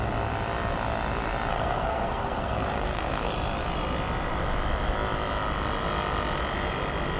Poznan, balcony - eager weed-whacker
a man overdriving a string trimmer in the early morning hours. the machine grinding, chugging and roaring as it's eating itself into the exuberant grass.